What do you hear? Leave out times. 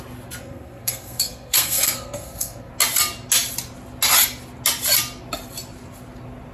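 Cake-decorating tools in use: an irregular string of clinks, taps and short scrapes.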